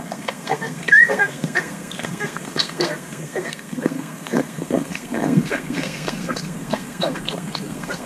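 Newborn Shar Pei puppy giving one sharp, high squeal about half a second in, then scattered small squeaks and whimpers. Soft snuffling and wet clicking from the mother dog nosing and licking the pups.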